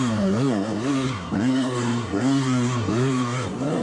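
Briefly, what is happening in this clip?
The 125 cc single-cylinder two-stroke engine of a 2020 Yamaha YZ125X dirt bike running under load on a trail ride, the revs rising and falling over and over.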